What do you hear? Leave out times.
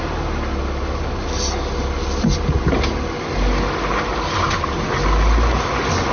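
Off-road vehicle crawling down a rough dirt trail, heard from inside the cab: a low engine and drivetrain rumble that swells and eases, with a few sharp knocks from the uneven ground.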